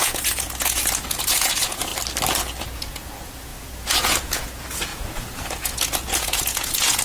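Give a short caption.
Foil trading-card pack wrappers crinkling and tearing as hands rip open packs of football cards, in bursts with short pauses.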